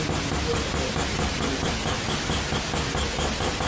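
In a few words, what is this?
coloured pencil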